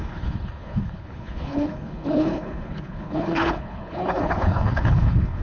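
Wind buffeting the microphone while riding an electric scooter, with a few short pitched notes and one brief scrape-like noise around the middle.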